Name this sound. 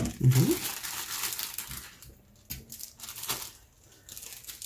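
plastic bag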